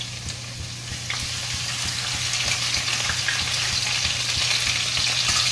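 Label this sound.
frying food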